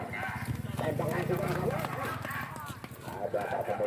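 Men's voices at an amateur football match, talking and calling out over one another, with a low rumble under them in the first half.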